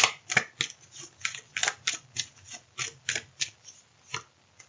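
A deck of oracle cards being shuffled by hand: a quick run of crisp card taps, about three to four a second, that thins out and stops near the end.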